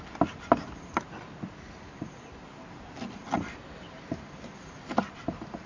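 A large knife cutting limes into wedges, its blade knocking on a wooden chopping board in a dozen or so sharp, irregularly spaced taps.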